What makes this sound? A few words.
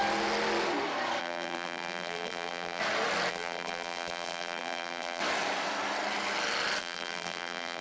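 air horn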